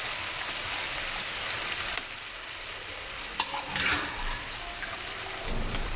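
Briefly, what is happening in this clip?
Food frying in hot oil in a nonstick frying pan over a gas flame, a steady sizzle, with a wooden spoon scraping and knocking against the pan a few times.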